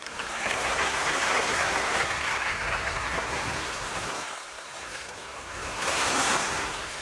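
A rushing, hissing noise that starts abruptly and swells twice, with a dip between the swells.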